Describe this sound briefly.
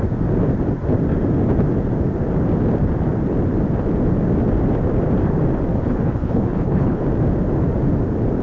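Loud, steady wind rumble buffeting the microphone of a camera riding on a moving bicycle.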